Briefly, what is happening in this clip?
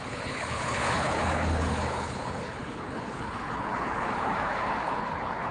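A 1964 Ford Galaxie 500XL with a 390 cubic-inch FE big-block V8 and dual exhaust drives past among road traffic. It is loudest.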